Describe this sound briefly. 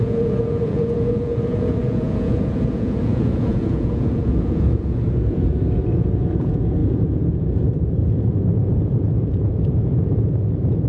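Jet airliner cabin noise while the aircraft rolls along the runway: a loud, steady low rumble of engines and wheels.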